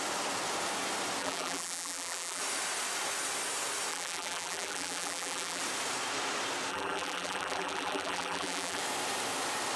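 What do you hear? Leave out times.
Steady din of sawmill machinery, with a log saw and powered roller conveyors running and a hissing, even noise.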